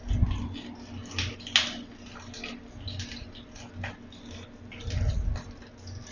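A little oil sizzling and crackling in a pan under a banana-leaf parcel of prawns steaming on low heat, with irregular small pops and one sharper snap about one and a half seconds in. A faint steady hum and a couple of dull low thumps lie underneath.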